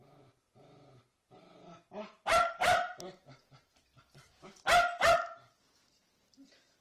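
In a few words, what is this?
dog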